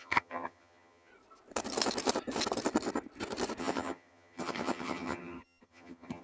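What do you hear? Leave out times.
Gritty rubbing and scraping of crushed slate-pencil pieces being ground by hand against a concrete floor, in several bouts with short pauses.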